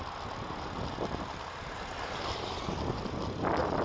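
Steady wind and road noise from riding a bicycle along a paved road, with a short louder rush near the end.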